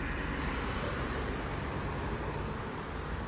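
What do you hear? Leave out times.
Road traffic: several vehicles pass one after another, each swelling and fading with engine and tyre noise over a deep low engine rumble. One passing engine's pitch shifts as it goes by.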